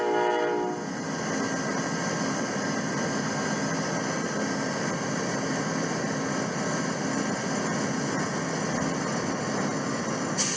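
A train horn sounds a chord for about a second and a half, then a steady train rumble carries on.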